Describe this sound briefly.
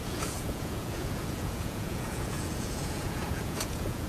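Felt-tip ink pen drawing on paper.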